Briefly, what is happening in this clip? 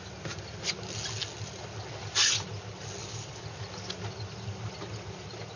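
Boat motor running steadily at low speed.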